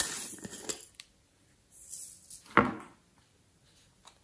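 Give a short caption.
Hands working slime and its mix-ins in a glass dish.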